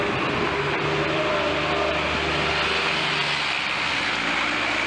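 Nova Bus LFS city bus's diesel engine accelerating as the bus pulls away from the stop.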